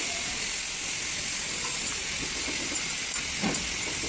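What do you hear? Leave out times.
Scattered sharp metal clinks and taps of a ring spanner working the bolts of a truck clutch pressure plate assembly on its flywheel, over a steady high-pitched hiss.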